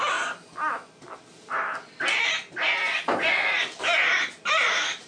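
Young English Springer Spaniel puppy squeaking and crying over and over, short high-pitched cries about two a second, which the owner puts down to hunger.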